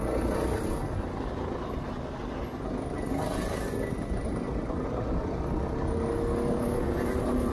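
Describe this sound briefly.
Go-kart engine running steadily under throttle as the kart is driven round the track.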